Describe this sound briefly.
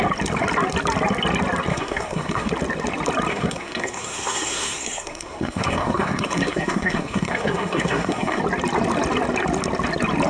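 Scuba regulator breathing underwater.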